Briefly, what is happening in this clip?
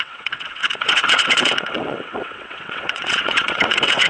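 Marin X-trail 6.7 mountain bike rattling and clattering over a rough, rocky downhill trail at speed, with a dense run of irregular knocks from the bike and tyres over a steady rush of tyre and wind noise.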